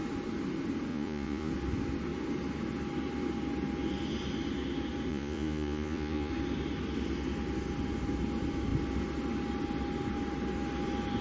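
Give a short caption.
Small Cessna business jet's turbofan engines running steadily at a distance, a constant high whine over a rushing noise.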